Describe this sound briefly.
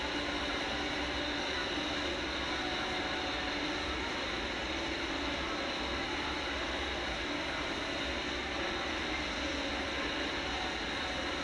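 Steady, unbroken dense rush of mixed sound, even in level throughout, from the video installation's soundtrack.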